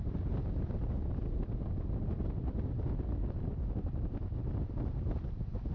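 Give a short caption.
BMW F800GT parallel-twin motorcycle engine pulling.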